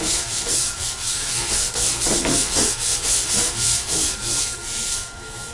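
Chalkboard duster rubbing back and forth across a blackboard, wiping off chalk: a run of quick scrubbing strokes, about four a second, that stops near the end.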